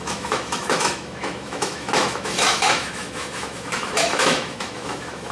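Cloth wiping and scrubbing the metal parts of a Behmor 1600 Plus coffee roaster: irregular rubbing strokes with light clatter as the parts are handled, loudest a few times in the middle.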